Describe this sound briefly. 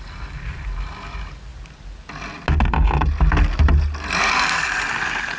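Water splashing and slapping against an RC speedboat's hull, picked up by a camera on its bow.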